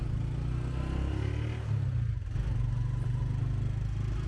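Motorcycle engine of a tricycle (motorcycle with a sidecar cab) running on the move, heard from inside the sidecar as a steady low drone.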